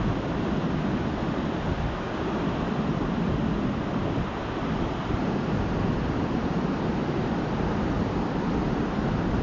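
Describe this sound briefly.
Steady rush of the Merced River's whitewater rapids below, an even, unbroken roar of fast water.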